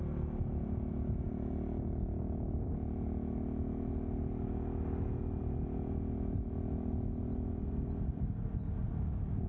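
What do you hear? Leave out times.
Motorcycle engine running steadily while riding at speed.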